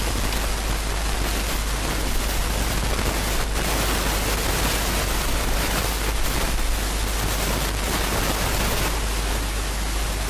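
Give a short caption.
Steady hiss of microphone and recording noise, with a low hum underneath.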